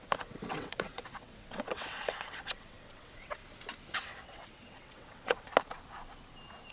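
Plastic spork scooping food from a paper MRE pouch: the pouch crinkles and the spork gives scattered light clicks, two sharper ones about five seconds in.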